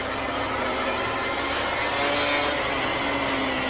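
A pack of MotoGP racing motorcycles running at high revs, many engine notes overlapping, with one engine's pitch climbing about halfway through.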